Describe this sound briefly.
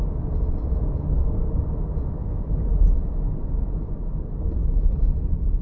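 Low, steady rumble of a car driving: engine and road noise.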